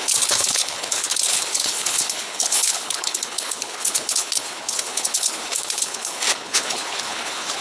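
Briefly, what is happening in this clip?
Sea to Summit Telos TR2 tent poles being snapped together and fitted to the tent.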